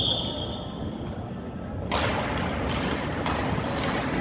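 A referee's whistle blown in one steady, high blast for about two seconds at an ice hockey game. About one and a half seconds in, a broad hiss sets in with a few sharp knocks.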